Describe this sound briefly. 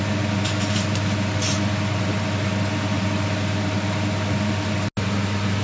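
Vegetable skewers grilling over a gas grill with glowing burners: a steady low hum and hiss with faint sizzling, and a few sharp clinks of utensils against the grill grate.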